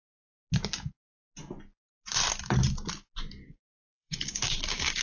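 Foil wrapper of an Elite football card pack crinkling and tearing open, in several short crackling bursts with brief gaps between them.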